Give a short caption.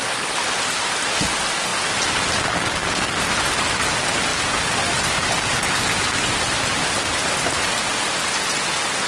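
Heavy rain falling steadily.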